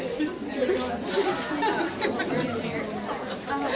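Many people talking at once in a room: overlapping, indistinct conversation with no single voice standing out.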